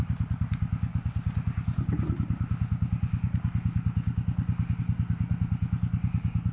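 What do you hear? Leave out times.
Small engine running steadily at constant speed with a rapid even pulse, the kind of gasoline engine that drives an irrigation water pump for the field.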